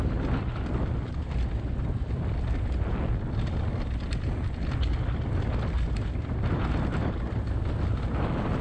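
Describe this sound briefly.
Wind buffeting the microphone of a camera on a full-suspension mountain bike riding a dirt trail, under a steady rumble of knobbly tyres rolling over dirt and dry leaves. A few sharp clicks and rattles from the bike over bumps.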